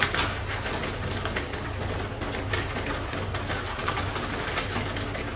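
Crinkling and rustling of a flour bag as flour is poured from it into a pan of boiling water, a run of short sharp clicks over a steady low hum.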